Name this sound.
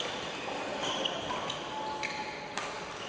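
badminton rally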